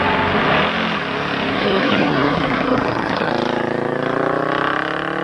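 Renault Super 5 rally car engine running hard as the car passes on a dirt-covered road. The engine note dips briefly about half a second in, then climbs steadily as the car accelerates away.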